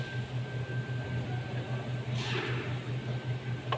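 A steady low machine hum, pulsing a few times a second, with a brief rustle and then a single sharp click near the end as an ignition coil is pressed down onto a spark plug in the engine's cylinder head.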